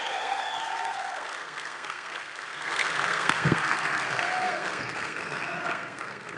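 Large crowd in a hall applauding, with cheering voices over the clapping at first; the applause swells again about three seconds in and then fades away near the end.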